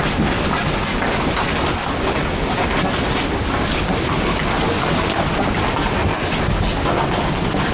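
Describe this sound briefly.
Three-week-old Golden Retriever puppies suckling from their mother: faint smacking and shuffling made of many small clicks.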